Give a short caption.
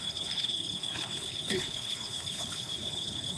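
Steady high-pitched insect chorus, a pulsing buzz with no break.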